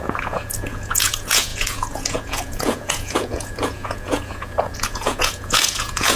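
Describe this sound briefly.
Close-miked eating.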